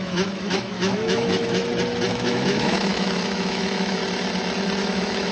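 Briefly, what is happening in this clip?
Dirt bike engines running and revving through several short clips in a row.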